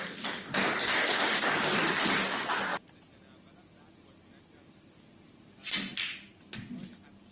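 Crowd applause in an arena for about two seconds, cut off abruptly. A quieter stretch follows, with two sharp clicks of snooker balls striking near the end.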